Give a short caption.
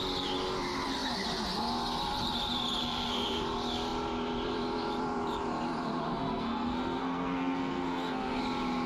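Electric go-kart at race pace, its motor whining in a pitch that rises and falls with speed through the corners.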